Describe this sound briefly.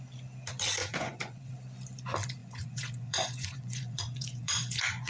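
Metal spoon clinking and scraping irregularly against a ceramic bowl as raw chicken pieces are stirred with ginger and garlic, over a low steady hum.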